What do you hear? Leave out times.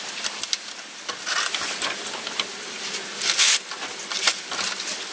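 Irregular clicks, knocks and scraping of a plastic radiator fan assembly being handled and worked into place under a car, over a steady hiss.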